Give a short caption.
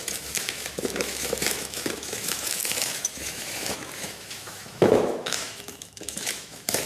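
Plastic and bubble-wrap packaging rustling and crackling as a boxed product is pulled out of it and out of a cardboard box, with a few thumps of the box being handled.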